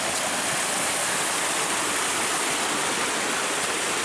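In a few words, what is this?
stream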